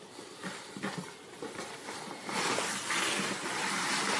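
A cat scrabbling and rolling on a sheet of cardboard: a few faint taps at first, then a rustling, scraping scuffle that grows louder about two and a half seconds in.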